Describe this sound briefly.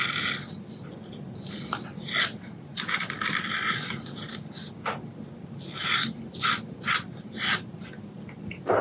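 Metal dip-pen nib scratching across paper as ink lines are drawn.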